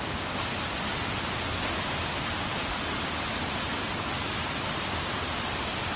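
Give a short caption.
Senrigataki waterfall's falling water making a steady, unbroken rush.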